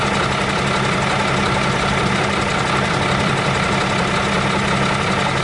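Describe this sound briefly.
Farm tractor's diesel engine idling steadily.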